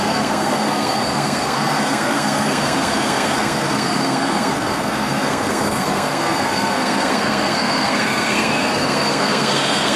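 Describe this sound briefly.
Four Pratt & Whitney F117 turbofans of a U.S. Air Force C-17 Globemaster III running while it taxis.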